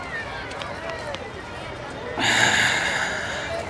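A man's long, breathy breath, about a second long, starting a little past halfway through, over faint room tone.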